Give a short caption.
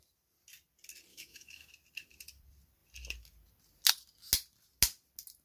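Sharp clicks and snaps as metal pliers grip and squeeze a cheap toy car's body in a quality test.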